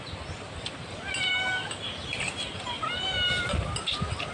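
A cat meowing twice, two short high-pitched meows about a second and a half apart, with a few light clicks of spoons on plates.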